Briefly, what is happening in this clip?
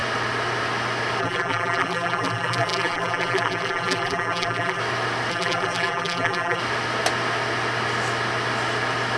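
Microwave oven running.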